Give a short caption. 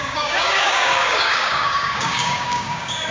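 Basketball bouncing on a hardwood gym floor during play, with spectators shouting over it and echoing in the hall.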